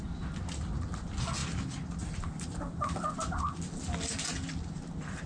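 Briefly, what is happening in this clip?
Hens clucking.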